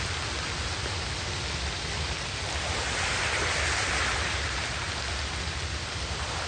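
Steady hiss of background noise, swelling a little for a second or two near the middle.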